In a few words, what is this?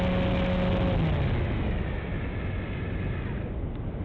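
model airplane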